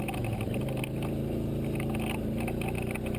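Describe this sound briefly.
ATV engine running steadily under way, its pitch rising and falling a little with the throttle, with frequent short clatters and knocks as the machine rides over the rough dirt trail.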